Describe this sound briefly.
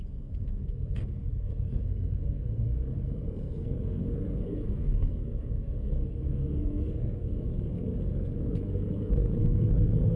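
Toyota 86's 2.0-litre flat-four boxer engine heard from inside the cabin, driving out of the pit lane onto the circuit.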